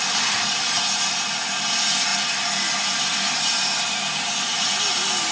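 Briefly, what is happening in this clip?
Steam locomotive hissing steam.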